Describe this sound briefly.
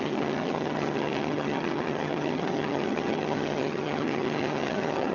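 Freight train's covered hopper cars rolling past close by: a loud, steady rolling noise of steel wheels on rail.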